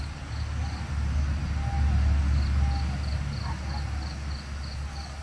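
Low rumble of a vehicle passing by, swelling to its loudest about two seconds in and then fading. A faint high ticking repeats about four times a second.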